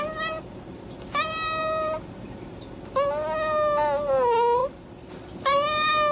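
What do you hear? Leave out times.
Orange tabby cat meowing repeatedly: five meows.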